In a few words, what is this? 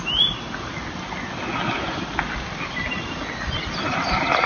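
bird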